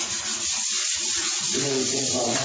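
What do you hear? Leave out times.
180-grit sandpaper rubbed by hand over the painted fuel tank of a 2009 Suzuki GSX-R1000 in quick back-and-forth strokes, making a steady scratchy hiss. The old finish is being scuffed down as prep for filler and primer.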